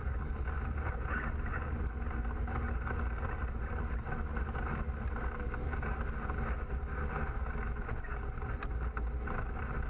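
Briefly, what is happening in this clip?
ATV engine running steadily under way, with a heavy low rumble.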